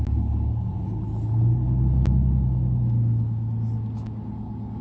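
Truck engine and road rumble heard from inside the cab while driving. The engine note rises and grows louder about one and a half seconds in, then eases off again near the end.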